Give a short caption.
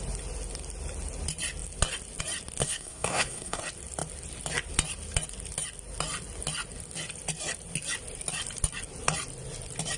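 Chopped garlic sizzling in a little oil in a metal wok.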